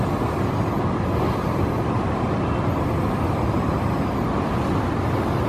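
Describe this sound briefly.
Juvenile Japanese sparrowhawk calling.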